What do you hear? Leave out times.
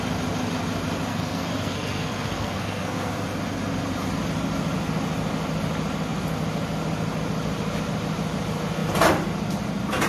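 Toyota Hiace van idling with a steady hum.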